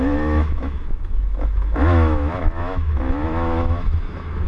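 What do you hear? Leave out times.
Dirt bike engine revving up and dropping back again and again as it is ridden hard along a dirt trail, each rise in pitch cut off at a shift or throttle lift. A heavy low rumble of wind runs on the microphone throughout.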